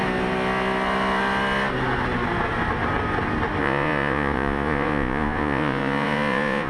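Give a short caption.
Porsche 911 RSR's flat-six race engine heard from inside the cockpit at racing speed.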